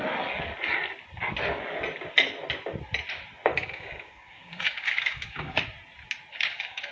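A metal spoon stirring broth in an aluminium pot: sloshing, with scattered clinks and scrapes of the spoon against the pot.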